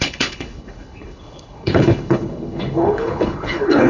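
Two sharp plastic clicks in quick succession from a toy revolver's trigger, then handling rustle, and a rooster starting to crow in the background near the end.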